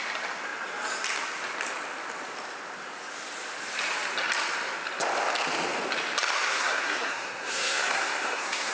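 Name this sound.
ice skates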